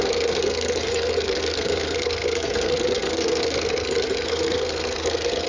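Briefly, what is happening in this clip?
Wood lathe running steadily with the Sorby RS-3000 ornamental turning device's vibrating cutting head working into a spinning piece of very dry big leaf maple.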